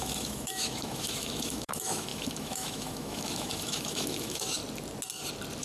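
Chopsticks tossing dressed green onion salad in a ceramic bowl. A soft, steady rustle of the wet greens is broken by about six sharp clinks of chopsticks against the bowl, some ringing briefly.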